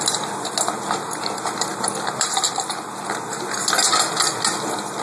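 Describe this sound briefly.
Pit bull eating dry food from a stainless steel bowl: irregular crunching and chewing, with food and collar tags clicking against the metal bowl.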